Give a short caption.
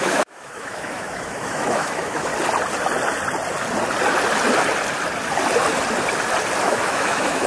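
Steady rushing water, a dense even roar.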